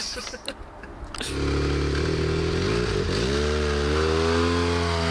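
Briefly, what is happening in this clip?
Turbocharged Arctic Cat Z1 three-cylinder engine in a side-by-side pulling away.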